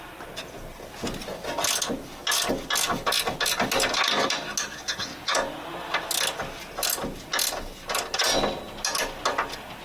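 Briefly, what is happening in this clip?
Ratcheting hand tool clicking in short runs of rapid clicks with pauses between, as the new burner tubes of a gas grill are fastened in place.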